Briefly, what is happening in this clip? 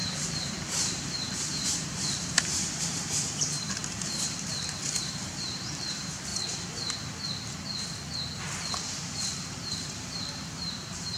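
Outdoor ambience.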